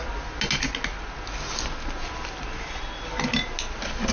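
Scattered small metallic clicks and taps in a few clusters, the loudest near the end: pliers working the end-cover screws of an air cooler motor, tightened one by one after new shaft bushes are fitted.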